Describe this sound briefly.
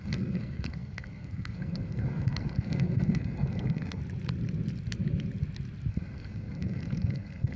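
Muffled underwater noise picked up by a camera held below the surface while snorkeling.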